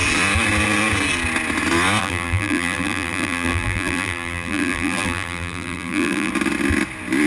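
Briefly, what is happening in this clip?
Quad engines racing.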